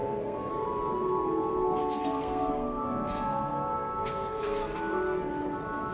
San Marco, Wenecja, Włochy - Soundcheck before the organ concert
Soundcheck before the organ concert.
OLYMPUS LS-100
Venezia, Italy, 11 December, 15:28